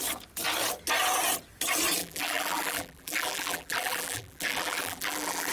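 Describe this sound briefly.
A cow being milked by hand.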